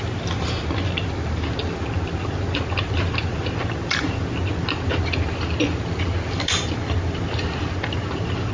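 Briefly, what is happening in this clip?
A person chewing and biting food close to the microphone: soft wet mouth clicks with several sharp crunches.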